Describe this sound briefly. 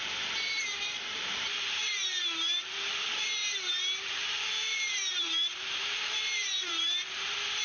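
Motor-driven bench fixture spinning an electric-motor armature.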